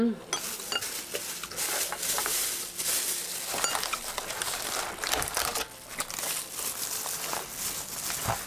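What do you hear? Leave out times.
A disposable plastic glove and clear plastic takeout container lids crinkling and clicking as they are handled, with light clinks of tableware.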